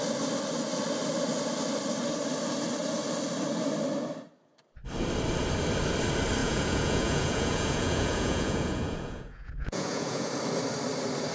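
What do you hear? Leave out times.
Hot-air balloon's twin propane burners firing: a loud, steady roar.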